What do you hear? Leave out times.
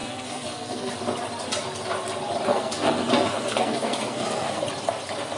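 Close-up wet chewing and slurping of mussels and clams in sweet-and-sour sauce, with scattered small clicks of shells being handled.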